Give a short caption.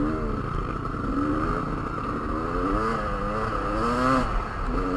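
Dirt bike engine running on a trail ride, its pitch rising and falling repeatedly as the throttle is opened and closed, with rattling from the rough ground.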